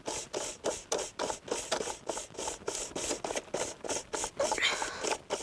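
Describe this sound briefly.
A steel bowl being spun back and forth by hand inside a larger steel basin packed with ice.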